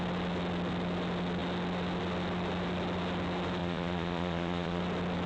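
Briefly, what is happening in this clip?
Onboard sound of a Parkzone SE5a model plane's electric motor and propeller, heard from a camera riding on the plane: a steady drone over a loud rush of air.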